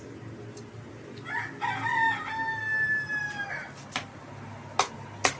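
A rooster crows once, a call of about two seconds that ends in a long held note falling slightly at its close. About four and a half seconds in come two sharp clicks half a second apart, over a low steady hum.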